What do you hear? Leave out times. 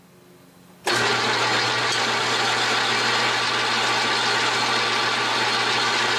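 Atlas/Craftsman 12-inch metal lathe running steadily with motor hum and gear whine while cutting a thread, stopped between passes.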